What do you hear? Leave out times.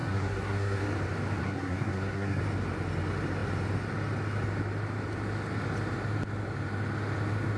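Heavy diesel construction machinery running steadily: a constant low engine hum with no revving or breaks.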